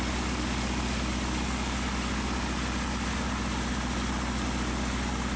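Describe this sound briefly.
Gyrocopter's engine and pusher propeller idling steadily on the ground.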